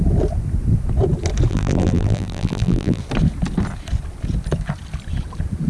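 Wind buffeting the microphone as an uneven low rumble, with water lapping against a kayak's hull and a few small knocks.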